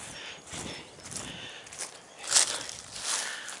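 Soft rustling and a few light scuffs, as of a person shifting on grass and dry leaves.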